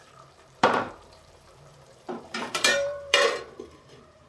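Metal clanks of a spoon and an aluminium cooking pot and lid: a clank at the start and another about a second in, then a cluster of clanks with a ringing tone as the lid is set on the pot.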